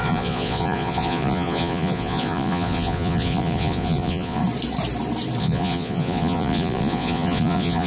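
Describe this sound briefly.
Kitchen faucet running into a stainless steel sink while forearms and hands are rinsed under the stream, with steady water noise and irregular splashing.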